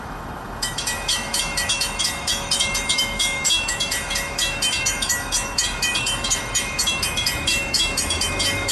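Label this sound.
crossing bell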